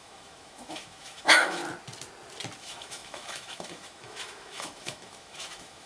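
A Siberian husky puppy gives one short, loud bark about a second in, among light scratches and rustles of puppies scrambling and play-wrestling on a mat.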